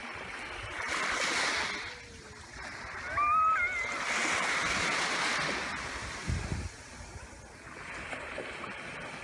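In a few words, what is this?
ocean waves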